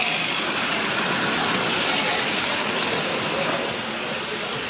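Tri-ang TT gauge model train running past on its track, a continuous rattle and hiss of motor and wheels. It is loudest about one and a half seconds in, then eases off as the wagons go by.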